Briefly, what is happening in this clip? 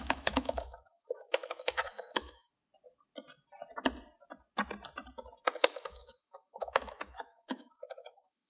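Typing on a computer keyboard.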